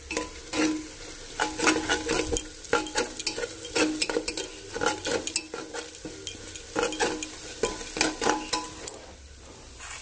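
A steel spoon stirs and scrapes spiced fried onions in an open aluminium pressure cooker, clinking irregularly against the pot over the sizzle of frying. The stirring eases off for a moment near the end.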